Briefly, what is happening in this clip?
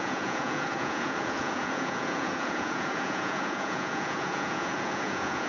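Industrial laundry machinery, including a flatwork ironer, running with a steady, unbroken noise and a few faint high steady tones over it.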